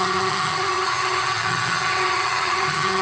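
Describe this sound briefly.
CNC router's spindle motor running with a steady high whine while a chamfer bit cuts a small chamfer around a hole in an aluminium plate.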